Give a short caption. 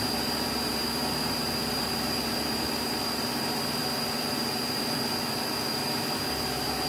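LMW JV Kraft 5-axis vertical machining centre running a milling cycle on a lathe cutting tool: a steady high spindle whine over a constant whirring hiss.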